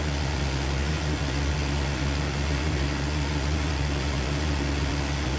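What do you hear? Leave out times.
Diesel engine of a stopped passenger train idling with a steady low hum, over the even hiss of heavy rain.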